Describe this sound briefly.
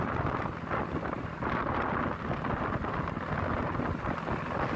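Continuous rushing wind and road noise from riding a motorbike, buffeting the microphone and rising and falling in strength, with a low engine hum underneath.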